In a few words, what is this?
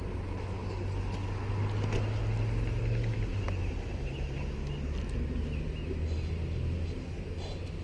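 car engine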